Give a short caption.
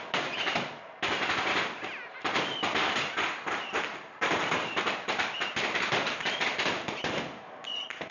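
Fireworks going off in quick succession: a dense run of sharp bangs and crackles, with short whistles between the bangs.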